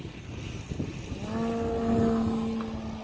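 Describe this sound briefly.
Large electric RC aerobatic plane, an Extreme Flight Extra 300 with an XPWR brushless motor swinging a 22x10 propeller, flying overhead.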